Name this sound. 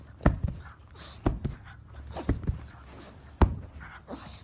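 dog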